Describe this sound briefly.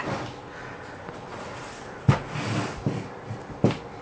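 Handling noises from a computer case and tools on a table.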